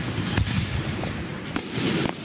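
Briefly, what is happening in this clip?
Aerial fireworks shells bursting in a rapid, unbroken series of sharp bangs over a deep low rumble.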